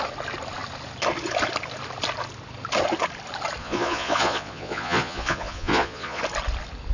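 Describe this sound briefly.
Irregular splashes and sloshing of shallow muddy water in a flooded paddy field, from bare feet wading and a crowbar jabbed into the waterlogged soil as the field is dug by hand.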